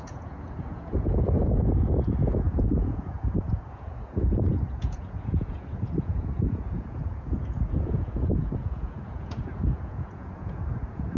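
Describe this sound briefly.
Wind buffeting the microphone in uneven gusts, mixed with knocks from handling the camera.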